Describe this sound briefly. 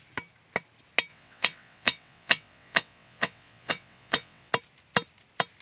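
Repeated sharp knocks of a machete's back striking the top of a bamboo stake, driving it into the ground.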